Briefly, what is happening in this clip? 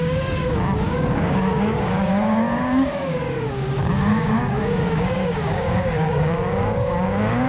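Mk II Ford Escort engine being driven hard on a circuit.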